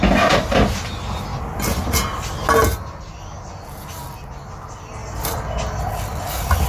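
An enamel bowl knocked and set down on a stone countertop, with a few light knocks early and one loud ringing clank about two and a half seconds in, followed by faint knife scraping as a mango is peeled over the bowl.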